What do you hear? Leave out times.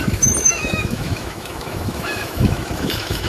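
Riding a bicycle along a road: wind rumbling on the microphone, with irregular low thumps.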